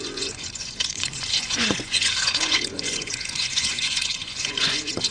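Liquid splashing and spattering, with short strained vocal sounds breaking through near the start, in the middle and near the end.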